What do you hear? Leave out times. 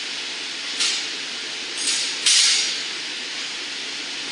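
Steady roar of a glassblowing glory hole's gas burner as a blowpipe is turned in it.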